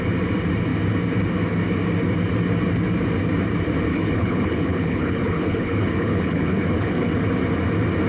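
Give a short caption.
Steady jet noise inside the cockpit of a Jet Provost Mk5 in aerobatic flight.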